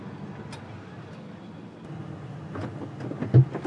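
Knocks and footfalls of a person climbing up metal airstairs into a small jet's cabin, a quick cluster of thumps in the last second and a half, the loudest a low thump about three and a half seconds in, over a steady low background noise.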